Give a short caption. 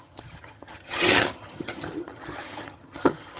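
Phone microphone rubbing and scraping against a fabric hoodie.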